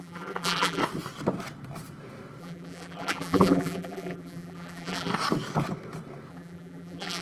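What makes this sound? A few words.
book pages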